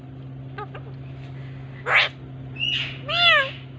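Alexandrine parakeets calling: a short harsh screech about two seconds in, then two arched, rising-and-falling squawks, the second and loudest about three and a half seconds in.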